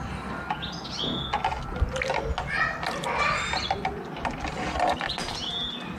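Small birds chirping and calling, with a few sharp light ticks and splashes as a cat paws at water in a plastic tub.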